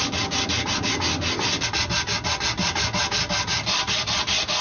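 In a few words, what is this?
sanding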